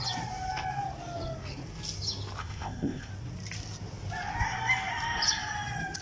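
A rooster crowing faintly twice: two long calls, each falling in pitch at the end, about four seconds apart, over a low steady hum.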